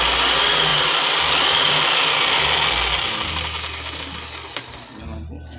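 Tolsen corded jigsaw running free with a steady motor whine, then winding down over about two seconds. A single sharp click comes about five seconds in.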